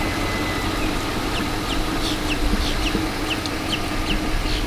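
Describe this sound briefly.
Vehicle engines running: a pickup truck.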